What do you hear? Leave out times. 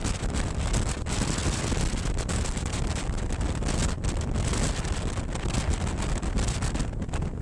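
Steady, heavy wind buffeting on the microphone of a camera on a moving BMW R1200 Adventure motorcycle, with the bike's engine and road noise underneath.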